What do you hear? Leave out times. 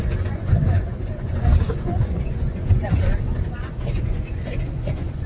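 Vehicle driving over rough ground: a steady low engine and road rumble with frequent small knocks and rattles from the bodywork.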